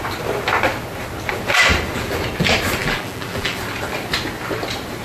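Lame corgi's claws clicking irregularly on the crate's plastic pan and the hardwood floor as it walks, with one louder clack about one and a half seconds in.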